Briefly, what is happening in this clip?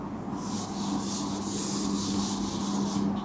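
Chalk scratching across a chalkboard in a run of short writing strokes.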